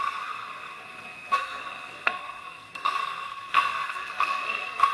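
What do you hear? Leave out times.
Pickleball paddles hitting plastic pickleballs in rallies.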